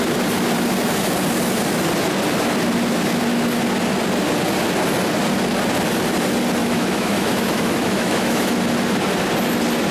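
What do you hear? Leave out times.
Moscow metro trains and station.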